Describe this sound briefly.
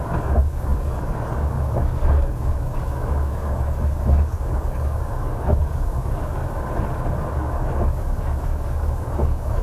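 Bus driving at steady speed, heard from inside the driver's cab: a steady low rumble of engine and road noise.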